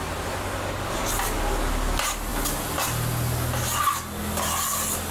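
A metal spoon scrapes and clinks against a stainless steel pot as it stirs a thick mixture of melting chocolate chips and peanut butter. There are several sharp clinks among the scraping, over a low steady hum.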